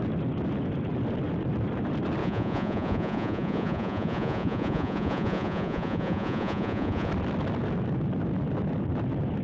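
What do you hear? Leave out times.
A small motorboat's engine running steadily at speed, with wind buffeting the microphone.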